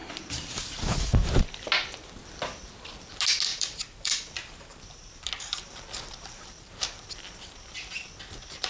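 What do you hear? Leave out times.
Rubber speargun bands being handled and threaded through a roller gun's muzzle.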